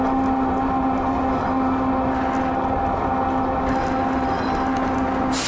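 Strasburg Railroad's Lancaster Oxford & Southern motorcar no. 10 running along the line, heard on board: a steady drone with a constant hum. A brief hiss comes near the end.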